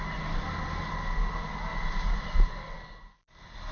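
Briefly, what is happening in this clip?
Steady low engine-like rumble with a faint steady whine, typical of a fire engine's pump running to supply a hose during damping-down of a fire.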